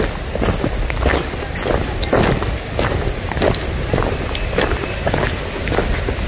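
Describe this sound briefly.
Footsteps on a gravel path at a steady walking pace.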